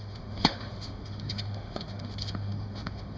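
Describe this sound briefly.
Tennis ball struck back and forth in a groundstroke rally on a hard court.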